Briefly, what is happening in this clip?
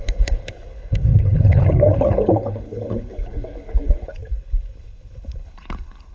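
Diver's breathing underwater.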